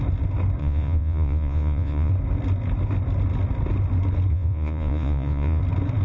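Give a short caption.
Steady, loud low rumble of wind and road vibration from riding a bicycle along a concrete path, picked up by a seat-post-mounted GoPro Hero 2, with a few faint knocks.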